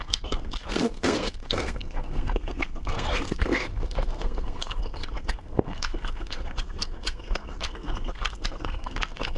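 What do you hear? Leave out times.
Close-miked eating of seasoned fried pork belly: continuous crunching, biting and wet chewing with dense, irregular crackles, picked up by a lapel microphone near the mouth.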